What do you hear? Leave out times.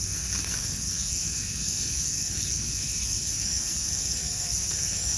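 Steady high-pitched chorus of insects calling.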